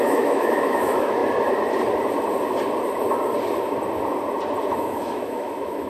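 Freight train of cereal hopper wagons, hauled by three Renfe Class 333 diesel locomotives, running away into a tunnel. Its steady rumble fades gradually.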